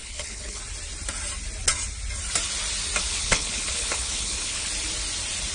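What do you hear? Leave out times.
Sliced onions and green chillies frying in oil in a metal karai, sizzling steadily, with a metal spatula scraping and knocking against the pan as they are stirred.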